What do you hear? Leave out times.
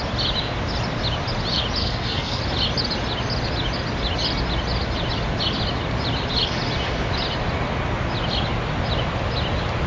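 Outdoor ambience.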